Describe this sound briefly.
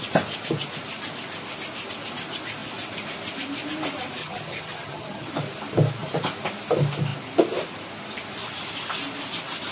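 Hands rolling and stretching flour dough on a wooden board: a soft, repeated rubbing.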